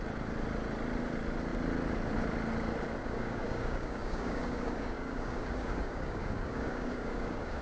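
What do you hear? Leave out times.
Hero XPulse 200 4V motorcycle's single-cylinder engine running steadily as the bike is ridden.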